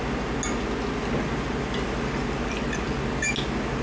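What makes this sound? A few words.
fork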